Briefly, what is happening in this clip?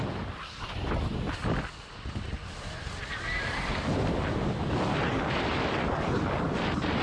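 Wind buffeting a helmet camera's microphone as a BMX bike races over a dirt track, with steady tyre noise and frequent knocks from the bumps.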